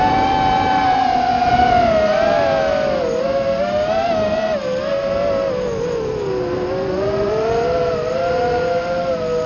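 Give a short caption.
Small electric aircraft's motors and propellers, heard from the onboard camera.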